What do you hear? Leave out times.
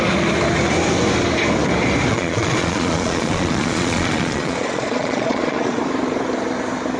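Helicopter flying overhead.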